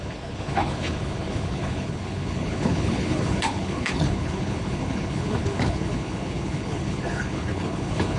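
Airliner cabin during boarding: a steady low rumble broken by a few sharp clicks and knocks of luggage and overhead bins being handled, the loudest about five and a half seconds in.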